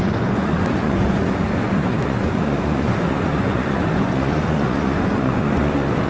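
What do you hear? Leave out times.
Steady low outdoor rumble of background noise, even in level throughout, with no distinct events.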